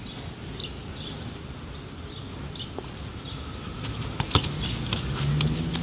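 Small birds chirping about once a second. Then, about four and a half seconds in, a sharp thud of a football being kicked, followed by quick slapping footsteps of a child running in sandals on a hard court.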